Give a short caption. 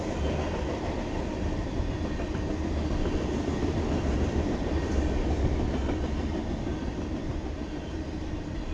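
Freight train of covered hopper cars rolling past, a steady rumble of steel wheels on rail with faint clicking from the rail joints.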